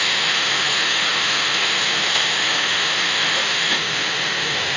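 Potato cubes, onion and tomato sizzling in oil in a frying pan: a steady hiss that drops slightly about four seconds in.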